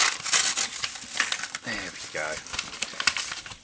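Yellow paper bubble mailer being torn and peeled open by hand: a run of crinkling, crackling rustles of paper and bubble wrap, with a brief murmur of voice partway through.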